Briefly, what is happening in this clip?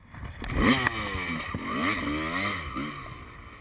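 Knocks and scuffs as a 250cc two-stroke motocross bike is handled in the sand.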